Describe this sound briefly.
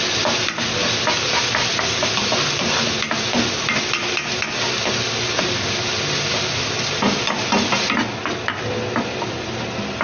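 Diced onion and red chili sizzling in oil in a nonstick frying pan, stirred with a wooden spatula that clicks and scrapes against the pan.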